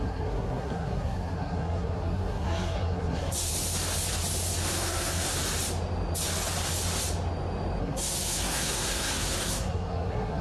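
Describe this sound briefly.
Compressed-air paint spray gun hissing in repeated bursts as the trigger is pulled and released on each pass.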